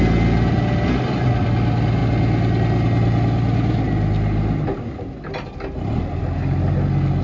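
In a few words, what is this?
truck engine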